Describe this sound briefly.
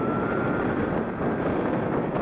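Wind rushing over a helmet-mounted camera's microphone as an electric bike rides along, a steady noise.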